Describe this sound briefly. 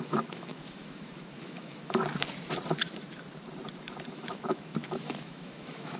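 Pliers nibbling and snapping at the stub of a hard plastic minnow lure's broken bib: faint scattered clicks, small snaps and crunching, in clusters, mixed with the rub of fingers handling the lure.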